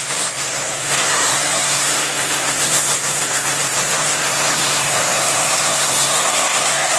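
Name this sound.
tractor engine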